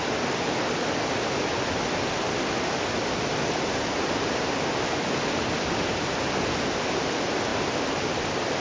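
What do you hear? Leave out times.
Fast mountain river rushing over boulders: a steady, unbroken white-water noise.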